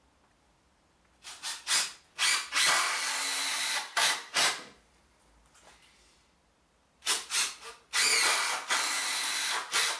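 Cordless drill driving screws into timber, twice: each time a few short spurts on the trigger, then a steady run of a couple of seconds as the screw goes home.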